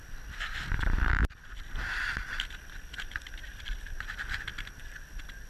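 Wind buffeting a camera microphone, building to a loud rumble that cuts off abruptly about a second in. It is followed by steady outdoor noise with scattered light knocks and rustles as the wearer walks through grass.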